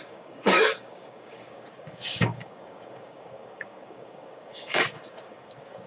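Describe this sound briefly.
Plastic laptop case being handled and turned over: scattered light clicks and knocks at irregular intervals.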